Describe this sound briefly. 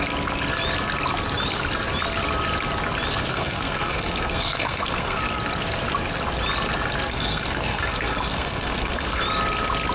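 Small woodland stream trickling over a rock lip into a shallow pool, a steady water sound.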